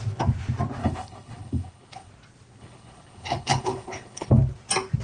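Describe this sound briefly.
Crescent wrench tightening a faucet's mounting nut on its threaded rod under a sink: irregular metal clicks, knocks and scrapes as the wrench is turned and repositioned.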